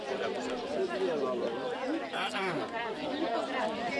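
A group of people talking over one another: mixed men's and women's voices in overlapping chatter.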